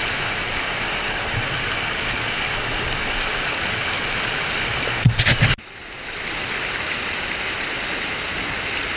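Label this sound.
river rapids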